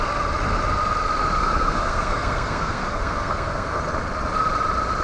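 Yamaha Lander 250 single-cylinder four-stroke motorcycle running at low riding speed, with wind rumble on the helmet-mounted microphone and a faint steady whine.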